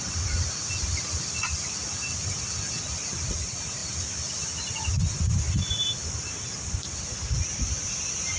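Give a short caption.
Steady high chirring of insects.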